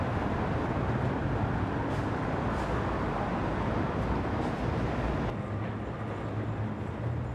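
Steady traffic noise: an even rumble and hiss with a low hum underneath, dropping slightly about five and a half seconds in.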